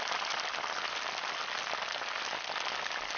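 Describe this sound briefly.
Whole frogs deep-frying in hot oil in a clay pot, sizzling and crackling densely.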